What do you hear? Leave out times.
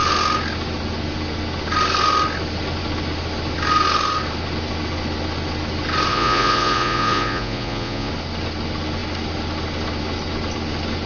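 Small metal lathe running with a steady hum while a turning tool cuts an orange G-10 fibreglass ferrule on a billiard cue shaft: five short cutting passes.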